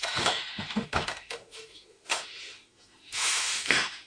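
A few light clicks and taps, then two short hisses of blown air from a Makartt ZC-044 electric nail polish dryer's fan, the first faint and the second louder, starting and stopping as it switches on.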